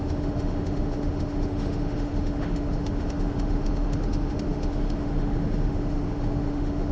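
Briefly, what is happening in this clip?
A steady hum with a fast, even ticking over it.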